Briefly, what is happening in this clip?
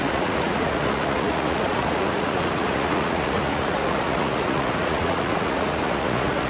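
Rocky river rushing over boulders in white water.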